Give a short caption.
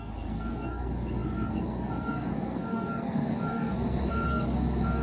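Semi-trailer truck reversing: its reverse alarm beeps in a steady, regular on-off pattern over the rumble of the diesel engine.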